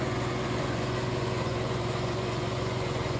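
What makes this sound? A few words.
combine harvester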